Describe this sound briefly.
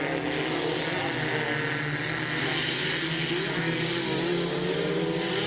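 Several autocross race cars' engines running hard at once as they race on a dirt track, their pitches rising and falling in overlapping sweeps as each accelerates, lifts off and shifts gear.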